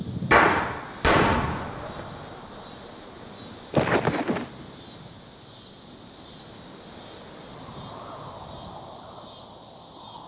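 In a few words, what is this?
insects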